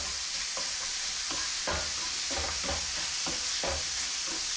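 Chopped ground beef and hatch chilies sizzling in a hot cast iron skillet, with a spatula scraping and pushing through the meat in repeated strokes, about two a second.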